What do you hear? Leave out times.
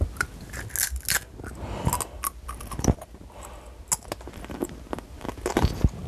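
A child chewing Sun Chips multigrain snack chips, with sharp crunches scattered irregularly throughout, close to a clip-on microphone.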